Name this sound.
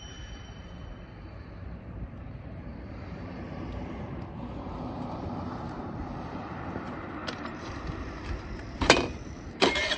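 scooter engine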